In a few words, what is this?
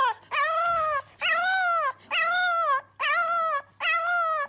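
dog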